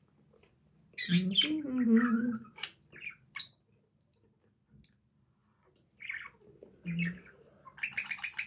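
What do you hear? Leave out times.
A metal fork clicking and scraping in a stainless steel frying pan.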